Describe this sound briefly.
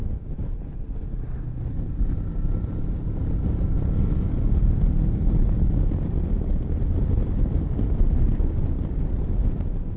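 Wind rushing over the microphone of a Kawasaki motorcycle at road speed, with the engine running steadily underneath.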